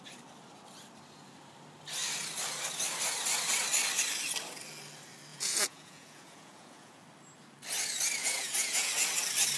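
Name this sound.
RC car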